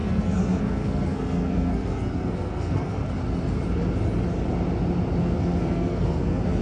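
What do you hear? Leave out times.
Interior of a city bus in motion: a steady low rumble of engine and road noise.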